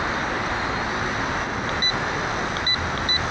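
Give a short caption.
Steady whirring noise of a WLtoys V262 quadcopter's propellers in flight.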